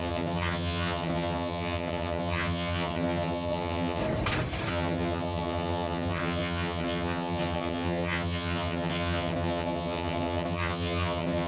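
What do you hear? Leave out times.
LX3122 in-mold form-and-trim thermoforming machine running at 30 cycles a minute on 0.2 mm PET trays.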